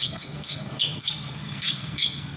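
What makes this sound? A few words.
animal chirps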